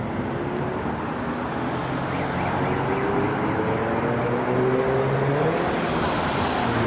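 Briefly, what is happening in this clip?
Steady city street traffic.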